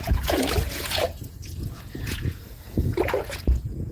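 Water splashing and sloshing around a person wading waist-deep in a river and moving their arms through it, with a few short splashes later on.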